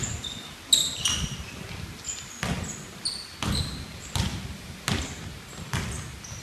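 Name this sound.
basketball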